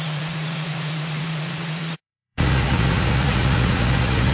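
Steady low hum with faint hiss, cut off abruptly about two seconds in, then a louder, steady low rumble with hum.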